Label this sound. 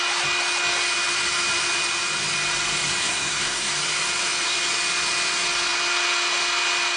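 vacuum cleaner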